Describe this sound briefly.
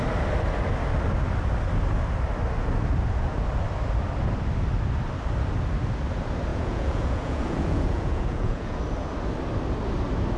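Car driving on city streets: steady engine and tyre rumble.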